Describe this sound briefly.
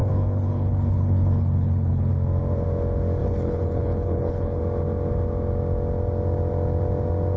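Yamaha YZF-R7's 689 cc parallel-twin engine under way through an SC-Project exhaust.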